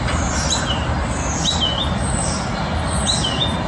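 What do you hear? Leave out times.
Birds chirping.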